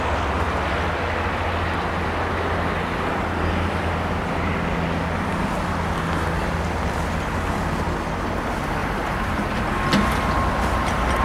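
Komatsu PC30FR mini excavator's diesel engine idling steadily, with a brief click near the end.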